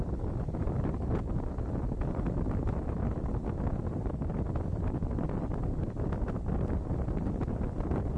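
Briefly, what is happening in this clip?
Wind buffeting the microphone as a steady rumble.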